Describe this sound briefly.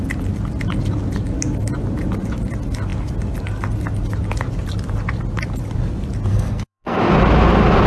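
A cat licking a creamy treat from a squeeze tube held out by hand: many quick, soft, wet licking clicks.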